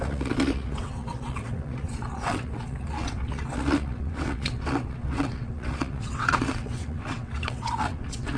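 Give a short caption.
Two people chewing and biting fresh blackberries and ice popsicles: scattered mouth clicks and bites.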